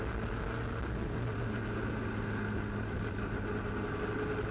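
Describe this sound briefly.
Formula Renault 2.0 single-seater's four-cylinder racing engine heard onboard, running at high revs.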